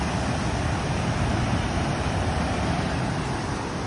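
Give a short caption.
Ocean surf breaking against rocky cliffs below, a steady rushing of waves.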